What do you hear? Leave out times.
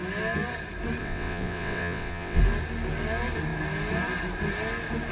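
Snowmobile engine revving and pulling at speed, its pitch rising again and again.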